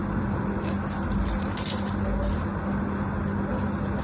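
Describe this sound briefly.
Craft knife shaving and cutting into a dry bar of soap: scraping and crackling as flakes break off, with a few sharper cracks.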